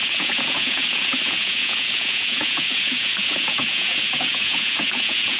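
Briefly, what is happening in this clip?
Hail falling on the nest and surrounding branches: a dense, steady patter of small hard ticks over a continuous hiss of the storm.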